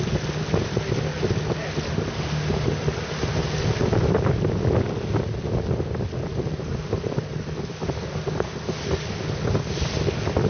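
Wind buffeting the microphone over water rushing past a yacht's hull and churning in its wake as the boat moves through choppy sea.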